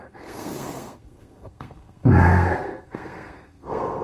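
A man breathing hard to recover after an exhausting set of leg exercise. There is a breath in early on, then a loud voiced exhale falling in pitch about two seconds in, and another heavy breath near the end.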